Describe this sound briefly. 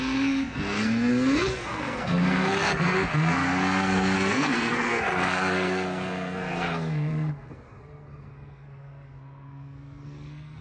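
A drift car's engine revving up and down, with its tyres squealing through a sideways slide.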